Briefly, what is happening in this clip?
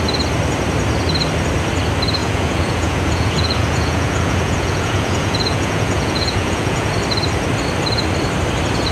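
Summer outdoor ambience.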